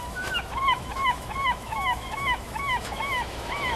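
A gull calling in a fast series of about a dozen short yelping notes, about three a second, each falling in pitch at its end, over a low steady rumble of surf.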